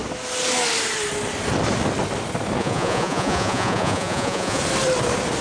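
Wind rushing over the microphone of a moving cyclist, swelling and easing, with road traffic passing.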